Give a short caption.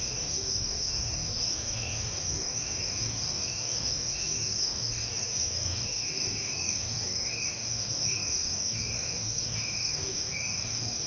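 Steady high-pitched chorus of rainforest insects.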